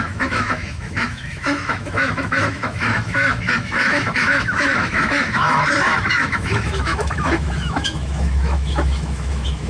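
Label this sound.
geese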